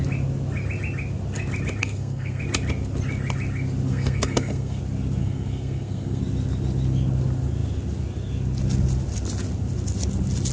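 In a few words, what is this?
bird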